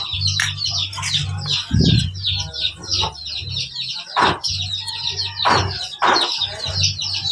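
Birds chirping rapidly and without a break, over a low hum. A few sharp plastic knocks come through as an LED headlight bulb is pushed against the headlight socket it will not go into.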